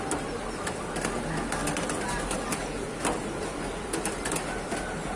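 Birds calling after rain: doves cooing low, with many short sharp chirps scattered irregularly through, over a steady low hum.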